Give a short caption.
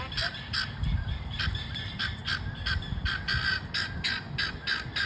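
Guinea fowl calling: a rapid, evenly repeated chatter of harsh calls, over a low rumble of wind on the microphone.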